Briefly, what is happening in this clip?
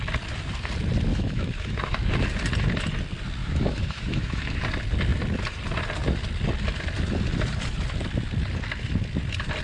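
Mountain bike riding down a rough dirt trail: a steady low rumble of tyres over the ground with scattered rattles and clicks from the bike, and wind buffeting the microphone.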